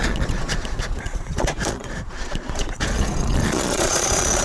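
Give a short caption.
Two-stroke 125cc shifter kart engine being restarted: a low rumble with a few knocks.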